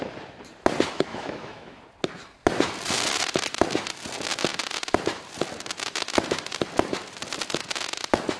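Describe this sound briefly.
Klasek Šašek firework cake firing shot after shot, a rapid series of sharp bangs from the launches and breaks.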